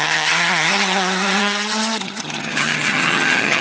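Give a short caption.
Hyundai i20 R5 rally cars' turbocharged 1.6-litre four-cylinder engines at speed on a stage.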